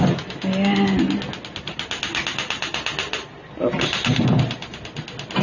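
Rapid, evenly spaced clicking of a gas stove's electric igniter as the burner under the wok is lit. The clicking pauses about three seconds in, then starts again for a second run.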